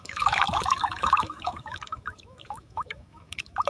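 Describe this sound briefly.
Shallow seawater splashing and dripping as a gloved hand lifts a sea urchin out of the water.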